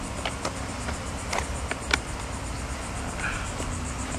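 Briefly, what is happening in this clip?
Outdoor ambience: a steady low rumble with a faint high hum, broken by a few short clicks and knocks.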